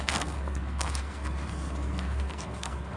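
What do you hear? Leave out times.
Handling noise from a fabric pouch of plastic paint markers.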